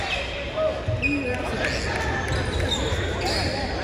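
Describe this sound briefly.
Basketball being dribbled and bouncing on a hardwood gym court, a run of sharp thuds over indistinct voices of players and onlookers.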